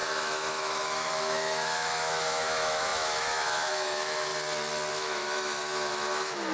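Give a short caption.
Pulling truck's engine at full throttle under load as it drags the weight sled.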